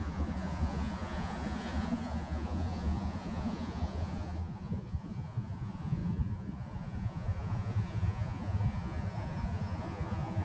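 Diesel freight locomotives running, a low steady rumble. The loudest rumble stops abruptly about four and a half seconds in, and a lighter, even engine sound carries on.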